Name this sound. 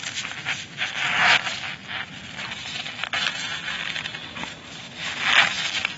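snow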